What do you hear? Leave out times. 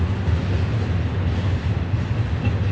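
Double-stack intermodal freight train's loaded well cars rolling past, a steady rumble of steel wheels on rail with a few faint clicks.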